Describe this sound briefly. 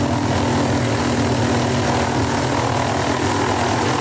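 Light helicopter's rotor and engine running steadily as it lifts off and climbs.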